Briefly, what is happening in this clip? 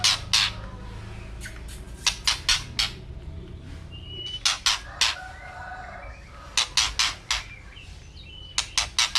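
White-rumped shama singing.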